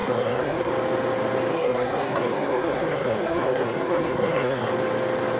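Steady whirring hum of a kitchen appliance's motor or fan, with one constant mid-pitched tone running through it. A few faint clinks come near the middle and again near the end.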